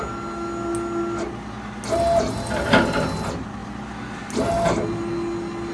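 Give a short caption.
The gantry stepper motors of a CO2 laser cutter whine as they drive the laser head across the bed and back. The head moves in several short runs, each a steady tone that starts and stops abruptly, with the pitch changing between runs and brief pauses in between.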